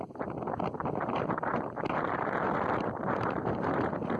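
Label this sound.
wind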